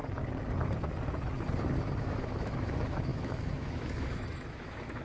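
Mountain bike rolling fast down a loose gravel trail: a steady rumble of tyres over gravel, mixed with wind buffeting the microphone and scattered small clicks.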